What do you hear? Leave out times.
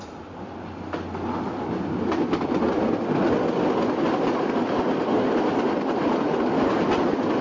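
Passenger train's carriages rolling past close by, wheels clicking over the rail joints.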